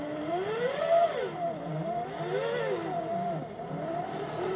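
Backyard railroad locomotive's motor running under load as it pushes a snow plow through heavy, wet snow, its pitch rising and falling in slow swells every second or two.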